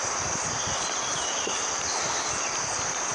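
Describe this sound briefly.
Steady high-pitched drone of insects, with a few faint bird chirps scattered through it.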